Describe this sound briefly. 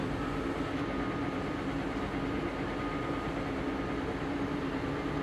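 Caterpillar 330D L excavator's diesel engine running steadily under load while it works.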